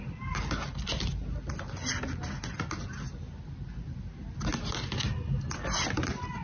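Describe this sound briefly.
Large tarot cards being handled and flipped one at a time.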